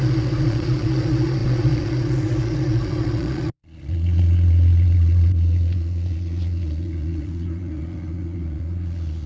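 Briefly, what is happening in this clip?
Chevrolet Camaro V6 exhaust idling steadily.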